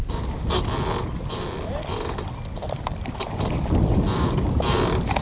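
Steady low outdoor background noise with scattered faint knocks, and one sharp click just before the end.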